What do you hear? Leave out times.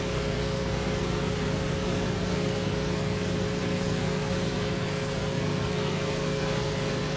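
Steady recording hiss with a low electrical hum, the noise floor of an old analog video recording; no other sound stands out.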